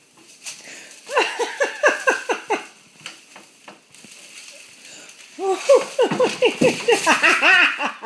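A person laughing in two fits of quick, repeated "ha-ha" syllables. The first runs about 1.2 s in for over a second. The second, louder fit starts about 5.5 s in, climbs higher in pitch, and stops just before the end.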